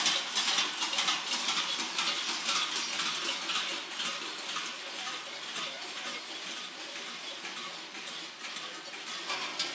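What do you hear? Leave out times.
Many large cowbells worn by running Klaubauf (Krampus) figures, clanging loudly and continuously as the troop runs.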